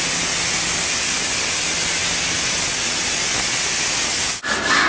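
Steady hiss of a sprayer laying disinfectant foam on a concrete kennel floor. It cuts off sharply near the end, and a short high-pitched whine follows.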